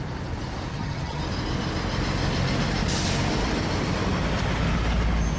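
Dense street traffic of motor scooters and cars running, with a steady low rumble. About two and a half seconds in comes a short, loud hiss, and a deeper rumble of a heavy vehicle builds and then drops off sharply near the end.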